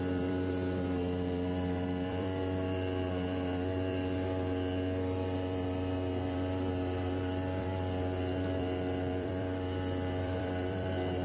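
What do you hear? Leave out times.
Old two-stroke moped engine running at a steady, held throttle while riding.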